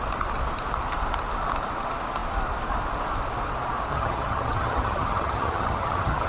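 Steady rain falling on a wet street, with scattered close drips ticking, and a brief low rumble about six seconds in.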